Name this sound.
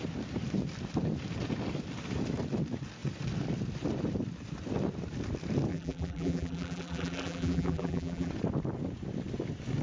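wind noise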